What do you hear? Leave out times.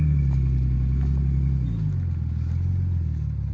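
1990 Jeep Cherokee XJ's 4.0-litre inline-six, breathing through a Flowmaster 40 Series exhaust, running steadily under load as the Jeep climbs a dirt trail.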